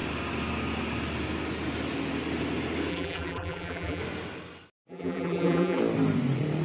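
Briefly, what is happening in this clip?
Heavy diesel trucks and motorcycles passing on a busy highway, with a steady low engine rumble and tyre noise.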